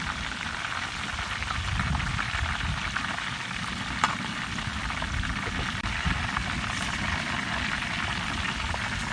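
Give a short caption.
Chicken deep-frying in a large pot of hot oil: a steady crackling sizzle.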